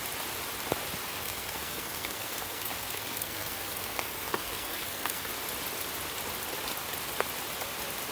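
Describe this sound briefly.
Steady rain falling in a forest: an even hiss of drops on leaves, with now and then a single louder drop striking close by.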